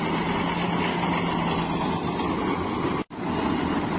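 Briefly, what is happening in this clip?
Iseki rice combine harvester running while it cuts and threshes standing ripe rice: a loud, steady engine and machinery drone with a constant low hum.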